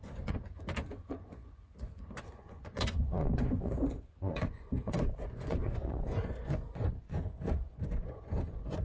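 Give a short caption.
A hand nut driver backing out the small 7mm screws that hold a factory car radio in the dash, with scattered clicks, scrapes and knocks of metal and plastic.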